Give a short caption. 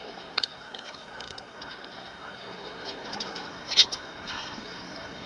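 Steady outdoor background noise with scattered short sharp clicks.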